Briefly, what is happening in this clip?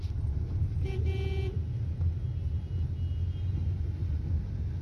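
Car engine and road noise heard from inside the cabin while driving in traffic, a steady low rumble.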